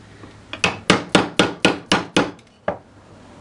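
Dead blow hammer tapping a thin hardened carbon-steel knife blade against a concave wooden block: a quick, even run of about eight taps, about four a second, each with a short ring. The taps are straightening a slight warp left in the blade by hardening.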